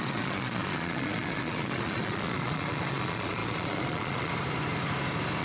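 Snowmobile engine running steadily under way, with one sharp knock just after the start.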